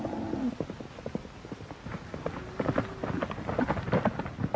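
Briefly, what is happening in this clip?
A herd of steers being driven by riders: a dense patter of hoofbeats over a noisy rush.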